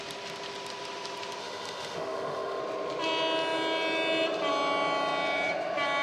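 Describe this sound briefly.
Model Class 66 diesel sound from an ESU LokSound decoder through a small speaker in an OO-gauge locomotive: the diesel engine running.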